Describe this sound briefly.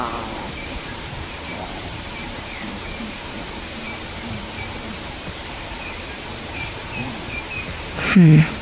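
Lions calling at low level.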